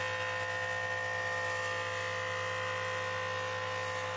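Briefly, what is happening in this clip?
Electric wood-planing machine running with a steady hum.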